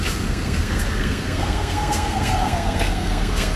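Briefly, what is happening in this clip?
Outdoor walking ambience.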